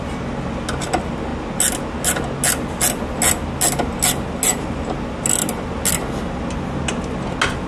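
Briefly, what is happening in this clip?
A cordless impact wrench hammers in four bursts.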